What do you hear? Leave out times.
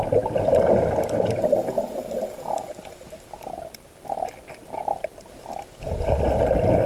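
Scuba diver's regulator heard underwater: four long, muffled bursts of bubbling exhaled air, with softer bubble pops and gurgles between the breaths.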